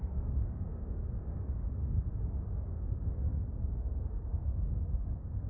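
Boeing 767 jet engines after takeoff as the airliner climbs away: a steady low rumble whose higher part slowly fades. Strong wind buffets the microphone.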